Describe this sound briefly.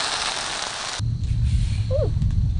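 Meat sizzling in hot fat, a dense hiss that cuts in and out a few times, with a few sharp clicks.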